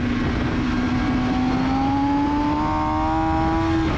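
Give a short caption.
Kawasaki ZX-6R 636's inline-four engine heard onboard at speed on a race track.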